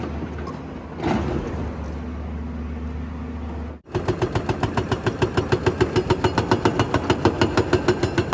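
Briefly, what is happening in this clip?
Excavator engine running.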